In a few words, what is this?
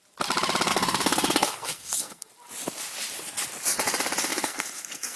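airsoft gun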